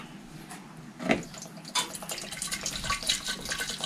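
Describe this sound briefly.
Petrol poured from a plastic bottle into a lawnmower's fuel tank.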